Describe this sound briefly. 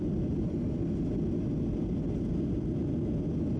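Steady cabin noise of a Boeing 737-700 moving on the ground: the hum of its CFM56-7B jet engines and the rumble of the rolling airliner, heard from a window seat over the wing, with a faint high whine above it.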